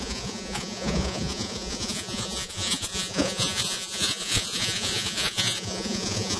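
Electric arc welding on the steel gooseneck tunnel of a reefer container: a dense, irregular crackle and sizzle of the arc starting about two seconds in and stopping near the end. Under it runs a steady low hum.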